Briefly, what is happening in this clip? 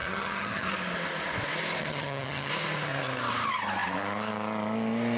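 Historic rally cars, one after another, braking into and accelerating out of a tight hairpin. The engines rev up and drop back again and again through the gear changes, with tyres squealing.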